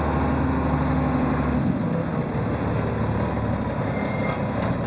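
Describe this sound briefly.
Mercedes-Benz Unimog U417's six-cylinder diesel engine running as the vehicle drives slowly up.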